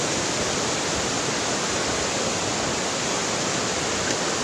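Steady rushing of a fast stream, an even hiss of running water with no breaks.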